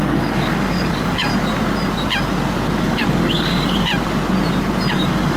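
A steady low background rumble, with a short falling chirp repeating about once a second.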